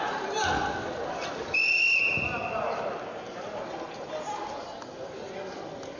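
A thud of a body hitting the wrestling mat, then about two seconds in one short, shrill blast of the referee's whistle, the loudest sound here, stopping the action, with voices in an echoing sports hall.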